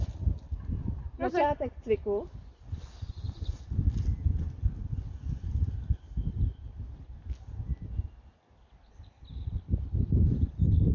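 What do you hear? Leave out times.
Wind buffeting the microphone in gusts.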